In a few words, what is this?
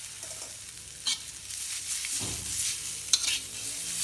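stir-frying noodles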